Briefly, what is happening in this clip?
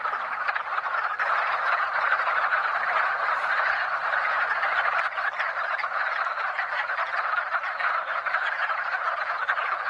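Breeding chorus of many wood frogs calling at once, their duck-like clucking calls merging into one steady, unbroken wall of sound.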